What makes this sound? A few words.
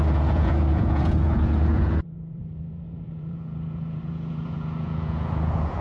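truck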